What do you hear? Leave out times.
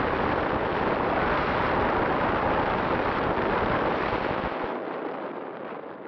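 Wind rush and the electric motor and propeller of an RC E-Flite F4U Corsair, heard through its onboard camera as a loud, buffeting roar with a faint steady whine.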